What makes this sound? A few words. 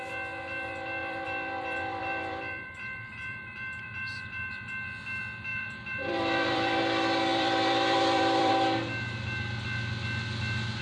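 crossing bell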